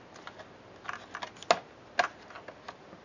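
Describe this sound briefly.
Irregular sharp clicks and taps of small plastic and metal laptop parts being handled, unclipped and set down during hand disassembly of an Alienware M17x R3, with a few louder clicks scattered through.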